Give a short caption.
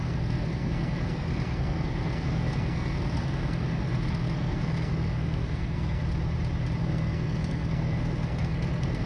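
1947 Aeronca Champ's piston engine and propeller running steadily in level flight, heard from inside the cockpit as a loud, even drone.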